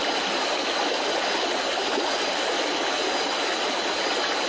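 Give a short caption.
Steady rush of flowing stream water, even throughout, with a faint steady high-pitched tone above it.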